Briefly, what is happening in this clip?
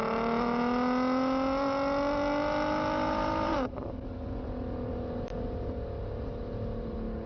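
Nissan GT-R R35's twin-turbo 3.8-litre V6 heard at the tailpipes through an HKS Legamax 85 mm exhaust while driving.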